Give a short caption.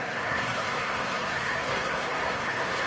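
Valtra N121 tractor's diesel engine running steadily under load as it hauls a loaded forestry trailer through the forest, its low engine note shifting in steps now and then.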